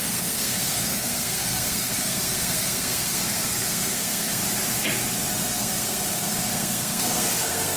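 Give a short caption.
TRUMPF TruMatic L3030 3000 W CO2 laser cutting machine running and cutting sheet metal: a steady, loud hiss and hum.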